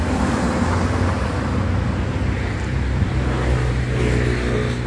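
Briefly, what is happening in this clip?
Road traffic: motor vehicles passing on a road.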